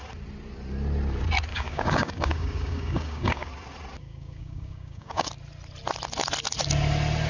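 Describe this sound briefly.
A car creeping slowly over objects on asphalt, its engine humming low.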